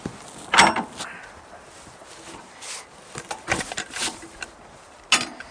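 Knocks and clanks of a steel cant hook biting into a log and the log bumping on the sawmill's steel track as it is rolled over: one loud sharp knock about a second in, a cluster of lighter knocks in the middle, and another sharp knock near the end.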